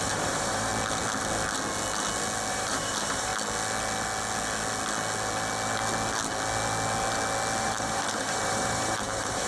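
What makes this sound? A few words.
boat motor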